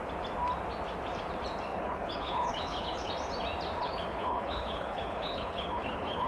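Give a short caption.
Oriental scops owl singing.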